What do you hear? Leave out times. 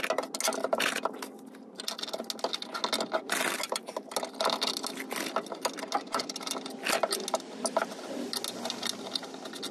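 Metal mounting hardware being handled and fitted: bolts, washers and a steel bracket clinking, scraping and knocking.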